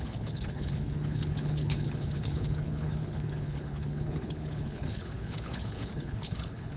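A vehicle's engine running steadily as it climbs a rough gravel road, heard from inside the cab, with tyre and road noise and scattered small clicks and rattles from the stones. The steady engine hum fades about four and a half seconds in.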